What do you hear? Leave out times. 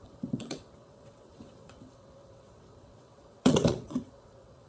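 A screwdriver and hands clicking, scraping and knocking on the plastic handle and steel body of an electric kettle as it is taken apart. The sound is irregular clicks and taps.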